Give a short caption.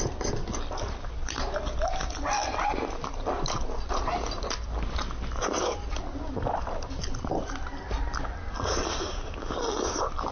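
Close-miked eating: a person crunching and chewing mouthfuls of water rice with fried prawns, raw onion and green chili, with many small mouth clicks and crunches.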